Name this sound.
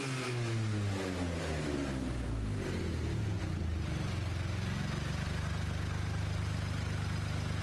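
engine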